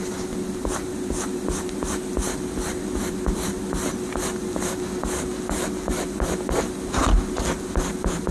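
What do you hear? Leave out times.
Pencil scratching on sketchbook paper in quick, short shading strokes, over a steady low hum.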